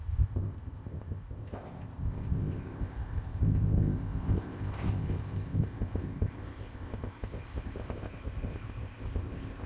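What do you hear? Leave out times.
The small motorcycle engine of a mototaxi running as it rides along a street.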